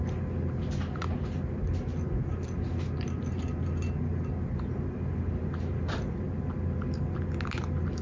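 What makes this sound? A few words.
cat eating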